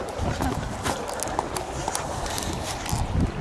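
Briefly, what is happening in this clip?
Footsteps on stone paving with knocks and rubbing from a handheld camera being swung round.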